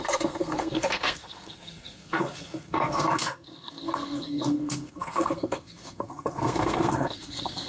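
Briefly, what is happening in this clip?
Metal gun parts clicking and knocking as they are fitted together on a wooden workbench.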